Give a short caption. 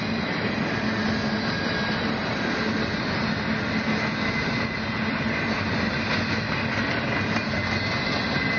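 Freight train of intermodal well cars rolling steadily past, steel wheels running on the rails.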